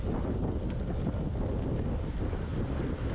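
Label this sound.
wind noise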